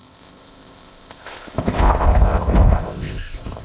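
Insects chirring in a steady high-pitched drone. From about two seconds in, louder low rumbling buffets and knocks on the microphone come in over it.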